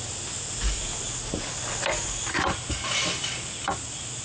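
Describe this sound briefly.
Chef's knife slicing a peeled oriental melon thinly on a wooden cutting board: about half a dozen sharp knocks at uneven intervals as the blade comes down onto the board.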